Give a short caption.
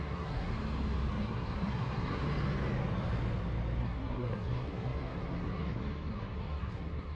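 City street traffic.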